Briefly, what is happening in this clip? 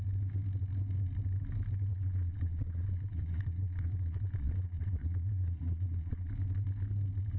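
Loud, steady low rumble of wind and riding vibration picked up by a bicycle-seat-mounted GoPro Hero 2 action camera while the bike rolls along at speed, with no let-up.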